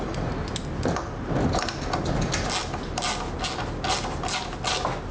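A small hand ratchet clicking as it turns a fitting down inside the carburettor's float-bowl area. The clicks come in quick, uneven runs, thickest in the second half.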